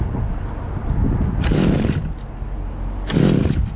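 Kawasaki TF22 engine pump's small two-stroke engine running after its clogged carburettor was cleaned, rising briefly in revs twice, about two seconds in and again near the end.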